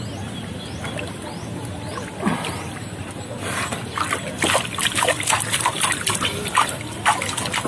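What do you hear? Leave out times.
Water sloshing and trickling around a person wading beside a small boat.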